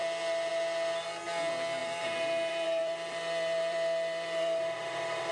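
Spindle motor of a SEC E9 automatic key cutting machine running with a steady whine as its cutter mills an HON66 key blade.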